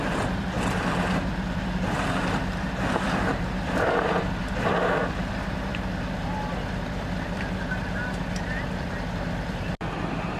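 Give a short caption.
A tow truck's engine runs steadily at idle, with people talking in the background.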